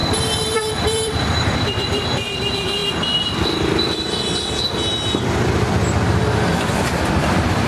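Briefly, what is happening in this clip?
Street traffic noise runs steadily.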